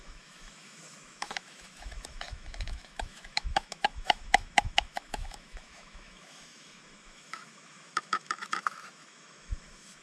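Sharp, light metallic clicks and clinks from small camp cooking gear being handled: a quick run of them in the middle and a shorter ringing cluster near the end.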